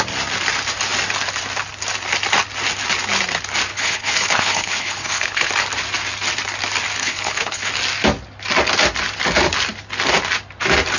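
Dry tantanmen cup noodles being crushed by hand inside a plastic zip-top bag: the plastic crinkles and the brittle noodles crunch continuously. From about eight and a half seconds in there are louder, irregular crunches and thumps as the bag is pressed harder.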